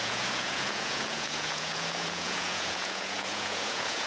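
Heavy rain pouring down, a dense steady hiss with scattered ticks of individual drops. A faint low hum runs under it from about a second in until near the end.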